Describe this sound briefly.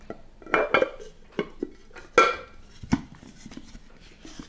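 Bamboo lid of an IKEA 365+ heat-resistant glass food container knocking and clinking against the glass as it is handled and fitted on. There are a few sharp knocks with a short glassy ring.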